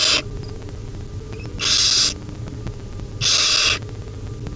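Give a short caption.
Barn owl nestlings giving their hissing, snore-like begging calls.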